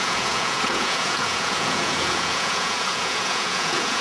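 Shallow stream rushing over rocks: a steady wash of water noise, with a short knock about a second in.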